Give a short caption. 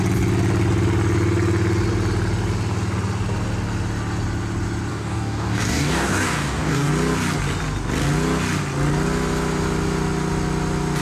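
DuroMax XP35HPE 999cc V-twin engine running steadily through its custom exhaust.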